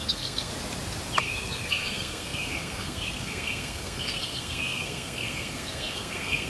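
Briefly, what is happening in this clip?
Songbirds singing in a field, a steady run of short high chirping phrases.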